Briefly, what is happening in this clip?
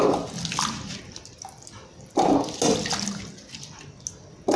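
A hand sloshing and swishing chopped elephant foot yam pieces around in turmeric water in a steel bowl, washing them, with a few louder splashes.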